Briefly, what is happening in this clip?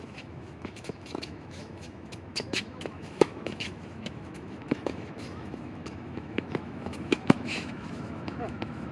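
Tennis rally on a hard court.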